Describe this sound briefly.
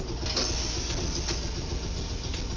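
Randen electric streetcar running along street track, heard from on board: a steady low rumble of motors and wheels on the rails.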